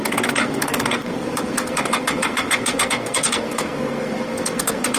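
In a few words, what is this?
hammer on anvil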